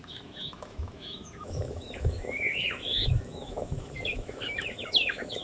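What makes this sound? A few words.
bird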